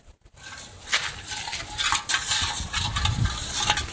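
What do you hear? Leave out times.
Aluminium drink can scraping and clinking irregularly over gravelly ground as a snake with its head stuck inside drags it along.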